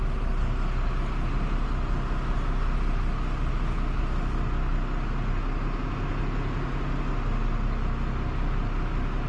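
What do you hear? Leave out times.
Crane truck's engine running steadily, powering its hydraulic crane.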